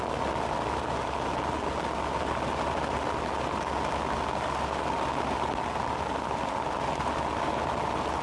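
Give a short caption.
Heavy rain falling steadily.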